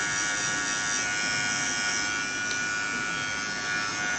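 Electric nail drill (e-file) running steadily with a faint whine, its fine metal bit working along the cuticle and nail fold of a natural nail.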